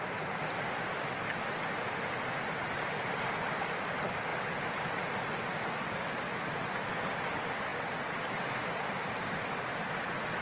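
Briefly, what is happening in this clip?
Steady rushing of a fast-flowing river running over rapids, unbroken and even throughout.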